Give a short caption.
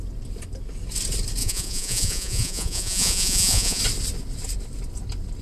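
A man chewing a bite of soft corn-tortilla taco, faint mouth clicks over the low steady hum of a car interior.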